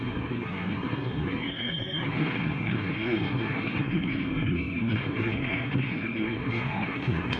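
Loud, dense wash of distorted live rock band noise, electric guitar and drums on stage, with no clear tune. Brief high steady tones ring over it twice.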